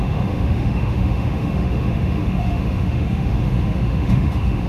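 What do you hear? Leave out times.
Inside a moving Dubai Metro train on an elevated track: a steady low rumble with a faint high whine running over it.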